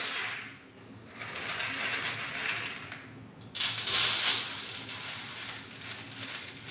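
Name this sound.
tray rustling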